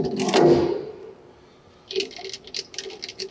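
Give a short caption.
Hands fitting V-belts onto the lathe motor's pulley.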